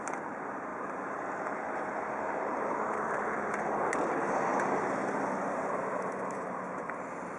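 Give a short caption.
Road traffic passing.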